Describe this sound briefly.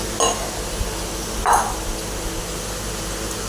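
Kitchen bowls and utensils knocking and clinking as they are handled.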